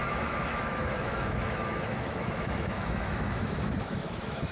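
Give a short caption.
Jet engines of an Air Astana Airbus A320-family airliner taxiing close by at low thrust: a steady rumble.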